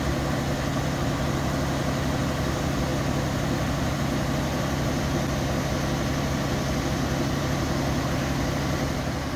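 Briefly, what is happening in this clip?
Fire engines' diesel engines idling steadily.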